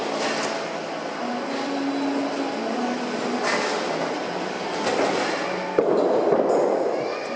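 Bowling alley din: a steady rumble of rolling balls and running pinsetter machinery, broken by several clattering pin and machine impacts, with a sharp knock about five and a half seconds in.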